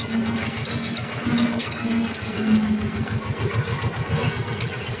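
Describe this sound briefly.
Ursus tractor's diesel engine running steadily, heard from the driver's seat, as it pulls a finger-wheel hay rake across a field.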